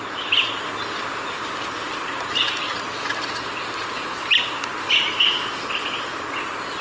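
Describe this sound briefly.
Blue-tailed bee-eater giving short, sharp chirping calls, repeated at irregular intervals, over a steady background hiss.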